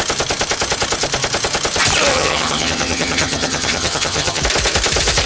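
Rapid automatic gunfire, an unbroken string of many shots a second, dubbed over a drum-fed Nerf blaster. A sharper crack comes about two seconds in, followed by a falling tone.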